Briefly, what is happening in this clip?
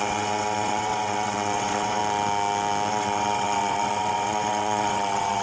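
Two-stroke Stihl chainsaw running at high revs, ripping lengthwise along the grain of a squared timber beam.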